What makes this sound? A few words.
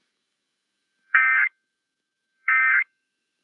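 EAS tones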